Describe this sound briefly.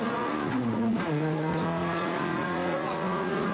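Rally car engine heard from inside the cabin, pulling hard on a stage.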